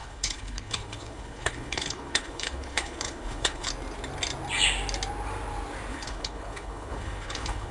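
Irregular metallic clicks of a wrench tightening nuts on a 66cc two-stroke bicycle engine, with one louder brief rasp about four and a half seconds in, over a steady low hum.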